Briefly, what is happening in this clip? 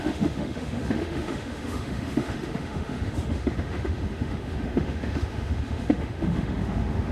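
Freight train cars rolling past, wheels clattering and rumbling on the rails.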